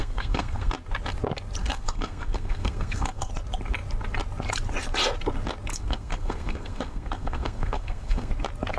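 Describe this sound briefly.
Close-miked biting and chewing of a frozen ice cream bar on a stick: a dense, continuous run of crunches and mouth noises, over a steady low hum.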